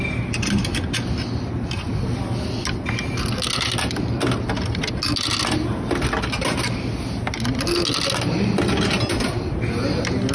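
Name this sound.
coins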